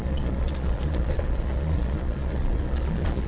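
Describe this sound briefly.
A vehicle driving over a rough, rutted dirt road: a steady low rumble with frequent short knocks and rattles from the bumps.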